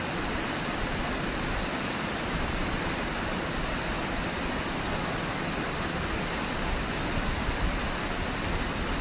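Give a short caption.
Steady rush of river water pouring over Brooks Falls, an even, unbroken noise.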